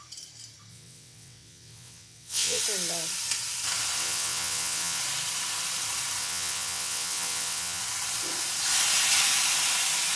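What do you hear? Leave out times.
Marinated chicken steaks sizzling on a hot cast-iron grill pan.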